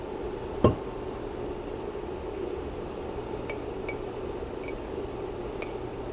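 Stemmed wine glass handled in the hands, knocking once about half a second in. Four faint, sharp clicks of glass follow over the next few seconds.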